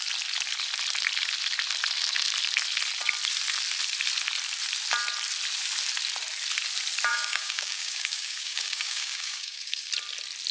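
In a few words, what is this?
frying food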